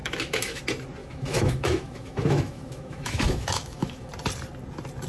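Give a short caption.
A metal spoon stirring thick wet batter in a plastic tub, knocking and scraping against its sides in irregular strokes.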